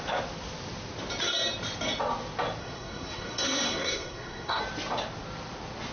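Loose Simpson Strong-Tie steel brackets clinking and rattling against each other as they are handled: a scattered string of short, sharp metallic clinks, the loudest just under one and a half seconds in.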